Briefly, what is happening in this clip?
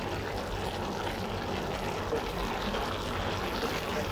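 Cabbage, carrots and chicken cooking in a pot: a steady sizzling, bubbling hiss. A few light clicks cut through it.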